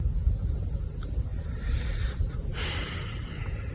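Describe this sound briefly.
Steady high-pitched drone of insects, over a low rumble.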